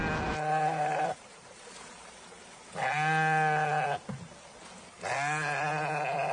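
Sheep bleating three times in long, drawn-out calls of about a second and a half each. Water splashes between the calls as it is poured over the animal.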